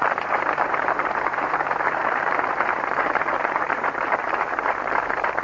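A large crowd of soldiers applauding: dense, steady clapping that breaks out suddenly and keeps up evenly.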